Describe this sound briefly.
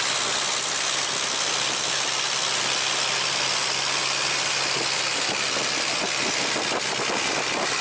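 An engine running steadily with a low even hum under a loud, constant hiss.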